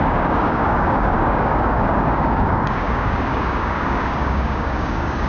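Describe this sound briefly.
Steady city traffic noise mixed with wind rushing over the microphone of a camera on a moving bicycle.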